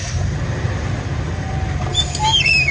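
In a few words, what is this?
carbonated drink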